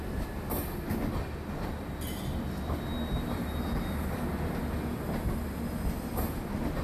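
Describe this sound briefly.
LHB passenger coaches rolling slowly past a station platform as the train comes in: a steady rumble of wheels on rail with scattered clicks over the joints.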